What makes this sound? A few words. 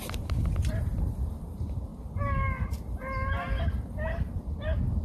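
dog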